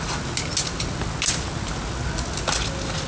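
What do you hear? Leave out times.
Folding ruler being unfolded joint by joint.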